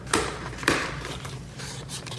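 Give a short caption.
Cardboard processor box being opened and handled by hand: four sharp clicks and taps of the cardboard lid and flaps over a light rustle.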